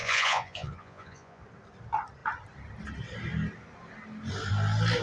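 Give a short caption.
Large plastic building blocks clicking and clattering as they are handled and pressed onto a stacked tower.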